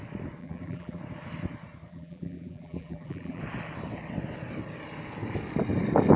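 Model Stearman biplane's engine droning as it flies past, swelling and fading as it moves, with wind buffeting the microphone and gusting harder near the end.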